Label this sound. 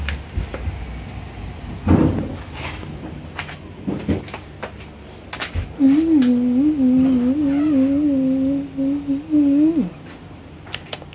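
humming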